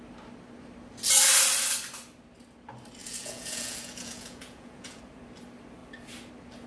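Loose pharmaceutical tablets rattling on a metal counting tray: one loud rush of tablets about a second in, a quieter rush around the middle as more are tipped out of a bottle, and scattered light clicks as they are spread by hand.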